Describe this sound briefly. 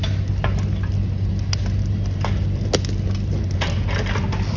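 Brush-pile fire crackling, with irregular sharp pops and snaps over a steady low drone.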